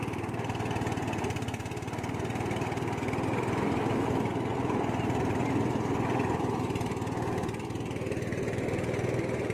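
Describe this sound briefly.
Engine of rice-harvesting machinery running steadily.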